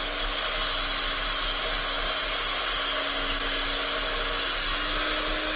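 VEVOR 9-inch 1800 W electric concrete saw with a diamond blade cutting wet through a concrete block: a steady motor whine over a hissing grind of the blade in the concrete. The motor's pitch sags a little midway and comes back up near the end.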